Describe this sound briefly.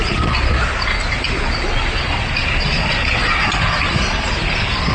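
Outdoor ambience: a steady low rumble with faint bird chirps, and a few sharp clicks scattered through it.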